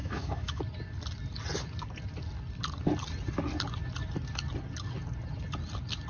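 Close-up eating sounds of two people eating ketoprak with fried tofu and shrimp crackers: chewing and crunching mixed with irregular clicks and scrapes of a spoon and fork in the food, over a steady low rumble.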